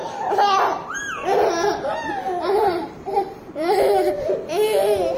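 Toddler laughing hard in repeated high-pitched bursts.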